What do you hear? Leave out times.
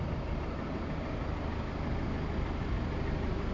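Road traffic on a city street.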